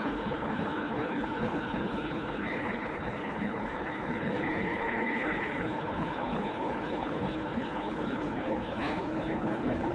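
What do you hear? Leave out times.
Tram running along street track, heard from inside the driver's cab: a steady rumble of steel wheels on rail with a motor hum.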